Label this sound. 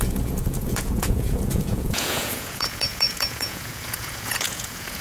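fork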